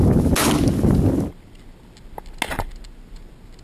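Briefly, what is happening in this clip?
Shotgun shots fired at a flushing game bird.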